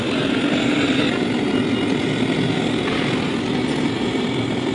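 Steady engine noise running without a break, with no distinct knocks or clicks.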